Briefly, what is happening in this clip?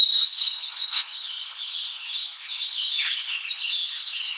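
Several small birds chirping and trilling in overlapping calls.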